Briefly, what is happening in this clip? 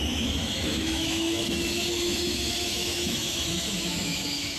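Locomotive-hauled passenger train rolling past on the station tracks: a heavy, steady rumble of the locomotive and coaches on the rails.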